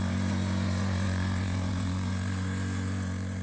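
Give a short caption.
Yamaha Grizzly 90 youth ATV's small four-stroke single-cylinder engine running at steady throttle near the camera.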